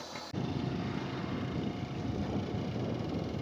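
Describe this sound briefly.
Monet-Goyon Starlett 98 cc two-stroke engine running at standstill, its pitch rising and falling as it is revved and eased off.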